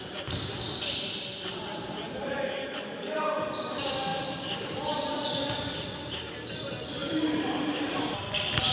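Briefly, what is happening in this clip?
Basketballs bouncing on a hardwood gym floor, with players' voices in the background of a large gym hall.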